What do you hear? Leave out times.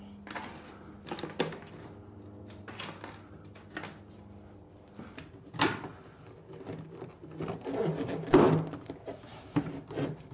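Rustling, rubbing and scattered knocks from a wire harness and a Club Car DS golf cart's instrument panel being worked back into the dash.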